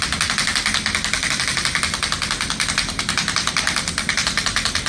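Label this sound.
sound device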